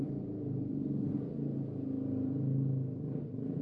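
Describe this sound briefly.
A motor vehicle engine running steadily in the background, its pitch wavering slightly up and down.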